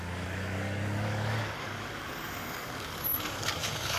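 Car driving fast on a dirt road, its engine note rising slightly and then dropping away after about a second and a half. That leaves a rushing noise of tyres on loose gravel, which turns crackly near the end.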